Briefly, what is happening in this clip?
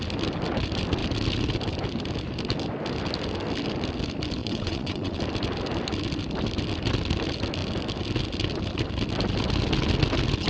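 Mountain bike riding down a dirt trail: continuous tyre noise and rattling over rough ground, with wind on the microphone.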